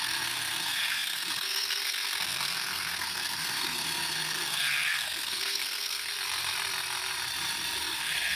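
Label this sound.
mini drill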